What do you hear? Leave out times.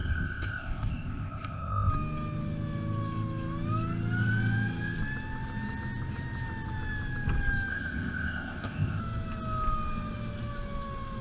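Fire truck siren wailing over engine and road noise, its pitch sliding slowly down and climbing back quickly, over and over.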